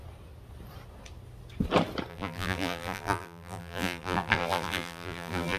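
Rustling, crinkling and small clicks of a cross-stitch project and its project bag being handled, starting about one and a half seconds in.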